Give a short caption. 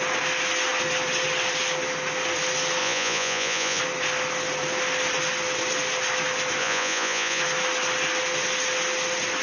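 Motor of a pet grooming machine running steadily, air rushing through its corrugated hose and nozzle over the cat's coat, with a steady high whine.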